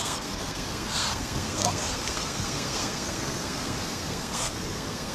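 North American river otter swimming and surfacing in still swamp water: a few short splashes over a steady hiss from the trail camera's microphone.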